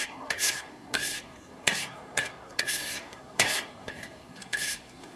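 Metal ladle scraping and knocking around a large steel wok, about two strokes a second, stirring ingredients frying in oil and sauce with a light sizzle. The wok rings briefly after a few of the strokes.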